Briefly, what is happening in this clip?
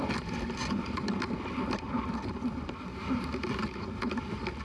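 Dog sled moving at a run over a packed snow trail: a steady rushing hiss of the runners on snow, with scattered small clicks and knocks.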